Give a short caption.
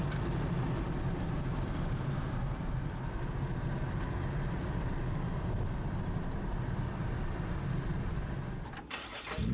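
Steady tyre and wind rumble inside a Tesla Model S cruising at about 100–125 km/h, with no engine sound from the electric car.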